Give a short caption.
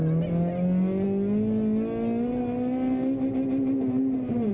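Honda Civic Type-R rally car's four-cylinder engine heard from inside the cabin, running hard at high revs.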